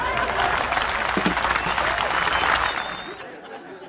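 Audience applause with crowd voices mixed in, a dense patter of clapping that fades away over the last second or so.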